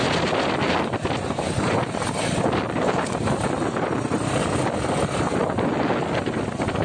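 Motorcycle riding along a sandy dirt road, heard from the passenger seat: a steady, loud rush of wind buffeting the microphone over the running engine and tyres.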